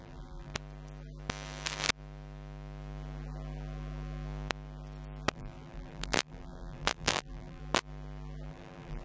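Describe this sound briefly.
Steady electrical mains hum in the recording, broken by irregular sharp crackles and pops about a dozen times. No voice comes through.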